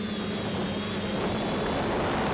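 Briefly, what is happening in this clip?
FPV multirotor drone's motors and propellers whining steadily and loudly, the pitch wavering up and down with throttle.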